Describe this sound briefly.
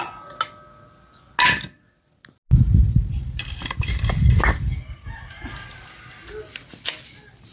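Cordless circular saw finishing a cut through a wooden board.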